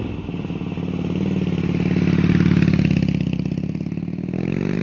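Motorcycle engine running with rapid, even firing pulses, its pitch rising as it revs up near the end.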